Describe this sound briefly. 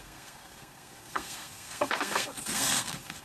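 Irregular knocks, clunks and rustling of a person moving about a sailboat's fibreglass deck and handling cordless power tools.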